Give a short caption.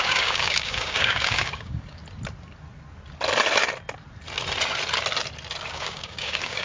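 Snail shells being scrubbed together by hand in a metal pot: a dense, gritty clatter of shells grinding against each other and the pot.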